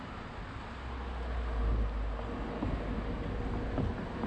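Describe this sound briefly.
Street traffic, with cars passing close by, under a low wind rumble on the microphone.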